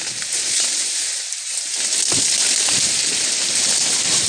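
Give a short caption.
Dry reeds and tall grass rustling and crackling, with sharp cracks of stalks, as a person pushes a bicycle through a dense reed bed.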